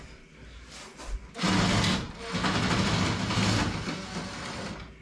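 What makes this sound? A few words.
drill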